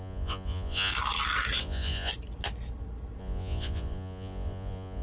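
Foil seal peeled off the mouth of a plastic glitter jar: a short crinkling rustle about a second in, followed by a few light clicks as the jar and scraps are handled.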